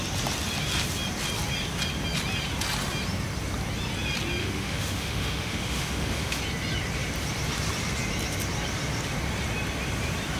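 Outdoor ambience with a steady low rumble and faint bird chirps, over scattered scratches and rustles of dry soil and leaves as a long-tailed macaque digs with its hands.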